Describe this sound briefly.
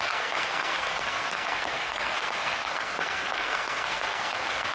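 Theatre audience applauding: a dense, steady patter of many hands clapping.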